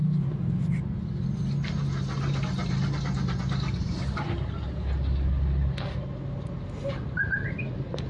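Used engine oil draining in a stream from a car's sump into a metal drum, under a steady low hum. Short bird chirps come in near the end.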